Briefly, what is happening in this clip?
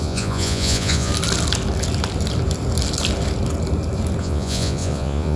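Flaky roti prata being torn apart by hand on its paper wrapper: scattered small crackles and paper rustling over a faint steady hum.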